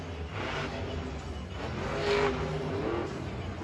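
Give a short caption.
Monster truck's supercharged V8 engine revving in repeated surges, its pitch climbing and dropping with the throttle as the truck accelerates and jumps on the dirt track.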